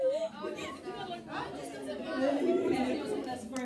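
Chatter: girls' voices talking over one another, with no clear words.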